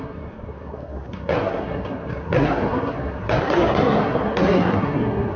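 Aerial fireworks bursting: four loud bangs about a second apart, each trailing off slowly.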